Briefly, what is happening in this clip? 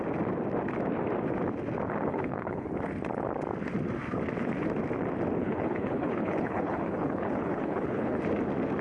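Wind rushing over a helmet camera's microphone as a mountain bike rides downhill, with the tyres crunching over loose gravel and dirt and frequent small rattles from bumps in the trail.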